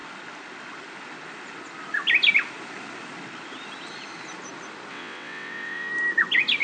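Japanese bush warbler (uguisu) singing twice. First comes a short phrase about two seconds in. Near the end comes a long held whistle that breaks into the quick 'hokekyo' flourish.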